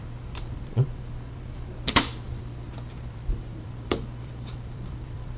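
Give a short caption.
Scattered light clicks and taps of baseball cards and a small plastic bag being handled and set down on a table.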